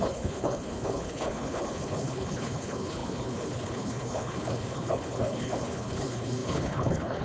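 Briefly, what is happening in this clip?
Tap water running steadily onto frozen corn kernels in a stainless steel mesh colander over a steel sink, with light clicks as a hand stirs the kernels through the stream.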